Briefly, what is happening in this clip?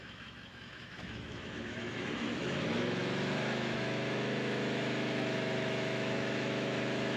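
Toyota LandCruiser 70 Series 4WD engine hauling a twin-axle caravan through deep mud.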